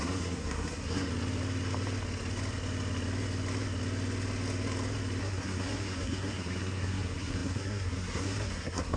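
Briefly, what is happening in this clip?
Yamaha Ténéré 700's parallel-twin engine running steadily under way on the trail.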